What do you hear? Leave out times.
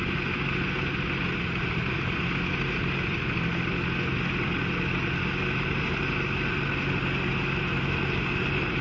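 Vintage tractor engine running steadily under load as it pulls a plough through the ground.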